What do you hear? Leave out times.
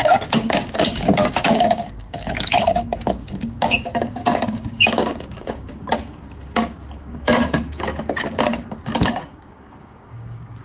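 Ice cubes clinking and knocking against the sides of a jug as a spoon stirs a cold drink. There is a short cluster of clinks early on.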